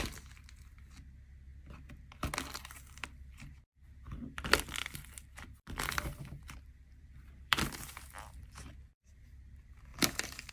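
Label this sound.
plaster clay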